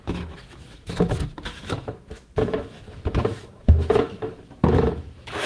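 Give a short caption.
Cardboard packaging inserts scraping and a clear plastic (polyethylene) bag crinkling as a lamp is lifted out of its box and handled: irregular rustling with small knocks.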